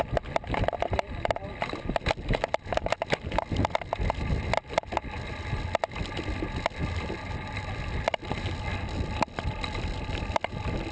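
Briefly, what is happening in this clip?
Riding noise picked up by a bicycle-mounted action camera.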